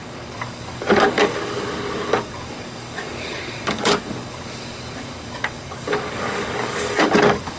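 Sony Blu-ray player's motorised disc tray sliding open with a couple of clicks and a short whirr, a disc set down on the tray with a click, then the tray whirring shut and latching with clicks. A low steady hum sets in near the end.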